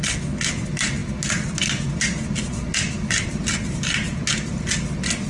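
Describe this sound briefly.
Hand pepper mill being twisted to grind pepper.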